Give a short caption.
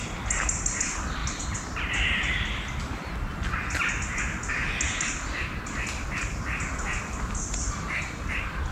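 Birds in the tree canopy calling, many short calls in quick runs, over a steady low rumble.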